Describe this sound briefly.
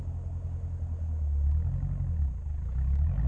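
Muffler-deleted Dodge Challenger Scat Pack's 6.4-litre HEMI V8 exhaust, with a steady low rumble while cruising.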